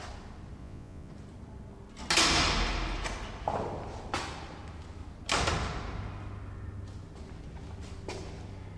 Walking inside the Invalidovna building and leaving to the park outside.
Prague, Czech Republic, 16 June